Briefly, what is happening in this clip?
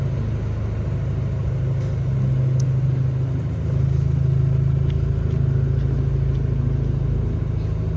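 BMW 220i's 2.0-litre turbocharged four-cylinder idling through an aftermarket 240i-style exhaust.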